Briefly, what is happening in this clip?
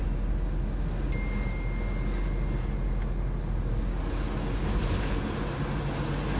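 Car engine and road noise heard from inside the cabin, a steady low rumble with an engine hum.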